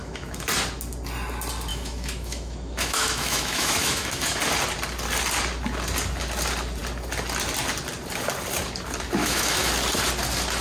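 Clear plastic bag crinkling and rustling as it is worked off a turbocharger, with two sharp clicks in the first few seconds.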